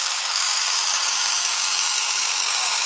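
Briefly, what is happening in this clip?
John Deere 4440's turbocharged six-cylinder diesel running hard as the tractor pulls a weight-transfer sled, its pitch sinking slowly through the run as the sled load builds and the engine lugs down.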